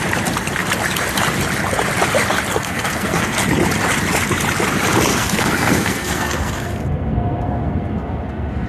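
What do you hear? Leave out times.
Splashing and sloshing of several dogs and a person wading through shallow river water, many small splashes over a steady rushing background.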